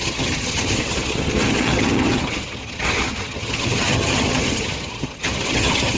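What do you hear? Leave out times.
Mylar foil balloon crinkling and crumpling as hands squeeze it flat to push the air out.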